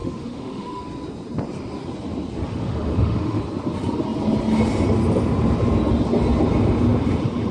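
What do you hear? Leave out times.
Sydney light rail tram, an Alstom Citadis, running past the platform.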